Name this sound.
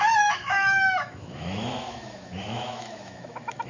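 rooster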